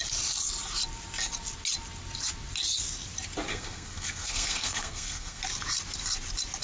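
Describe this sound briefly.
Gritty rubbing and scraping of moulding sand worked by a gloved hand around a sand-casting mould, in repeated short rasps with scattered light clicks and taps.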